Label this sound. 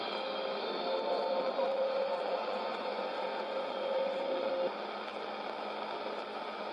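shortwave radio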